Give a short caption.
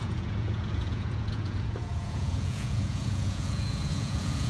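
CSX freight train of hopper cars rolling past.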